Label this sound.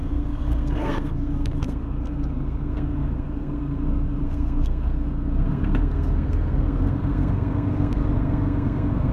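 bus engine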